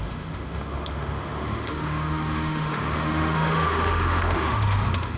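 A motor vehicle's engine going by, growing louder to a peak about four to five seconds in and then fading. Light clicks of a plastic Polaroid film pack and its paper card being handled are heard over it.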